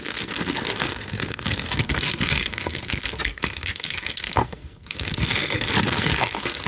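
A cardboard blind box tearing and a black foil bag crinkling as it is handled and pulled out, a dense crackle of many small clicks with a short pause about five seconds in.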